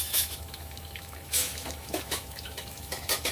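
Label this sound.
kitchen utensils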